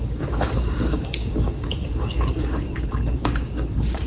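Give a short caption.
A person chewing a mouthful of stir-fried mushroom: faint, irregular soft clicks and wet mouth sounds.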